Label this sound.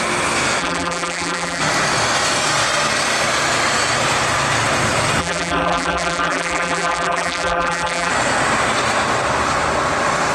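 road traffic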